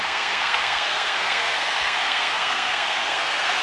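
Football stadium crowd cheering steadily after a touchdown.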